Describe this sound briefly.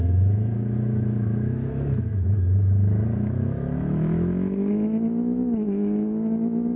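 Honda CB500 race bike's parallel-twin engine heard from on board at racing speed.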